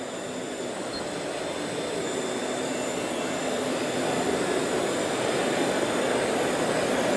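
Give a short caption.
Thin electric whine of radio-controlled scale construction models, the motors and hydraulic pumps of a dump truck and excavator, stepping in pitch a few times, over a steady hall background haze. It grows steadily louder.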